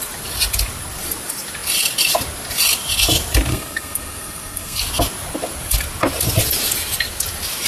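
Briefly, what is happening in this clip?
Mora 122 carving knife slicing small shavings off a basswood block.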